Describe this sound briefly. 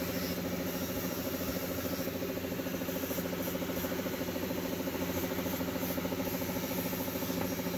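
A machine running steadily at constant speed: a continuous, even drone that does not change.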